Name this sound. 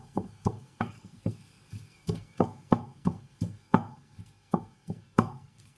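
pestle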